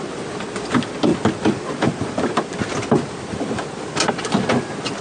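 An irregular run of sharp knocks and slaps, some ringing briefly, from a freshly caught fish and its handline being handled in a small wooden outrigger boat.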